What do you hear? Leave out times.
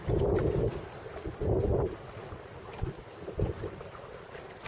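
Wind buffeting the microphone in irregular gusts over choppy water around a small boat.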